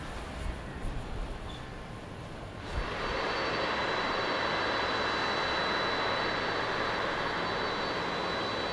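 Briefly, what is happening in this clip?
Jet engines of a Boeing 777 climbing out after takeoff, heard as an uneven low rumble.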